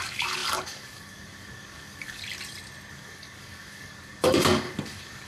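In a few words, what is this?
food preparation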